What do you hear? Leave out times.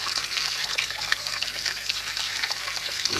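Water trickling steadily down a small rock-cascade garden fountain.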